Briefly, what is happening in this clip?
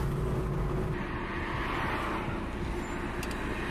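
Car on the move: steady engine and road noise, a continuous low rumble.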